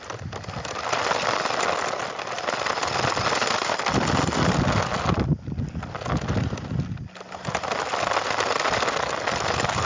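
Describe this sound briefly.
Small RC drift car's tyres and electric motor running over gritty, dusty ground, picked up by a phone mounted on the car itself.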